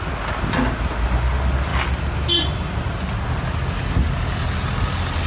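Heavy truck's diesel engine running steadily with a low rumble. A brief high squeak comes about two and a half seconds in, and a single knock just after four seconds.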